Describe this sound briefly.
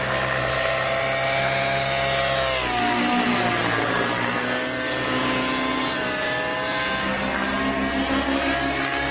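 Radio-controlled 3D helicopter's motor and rotor whine, the pitch sliding down and back up as it manoeuvres.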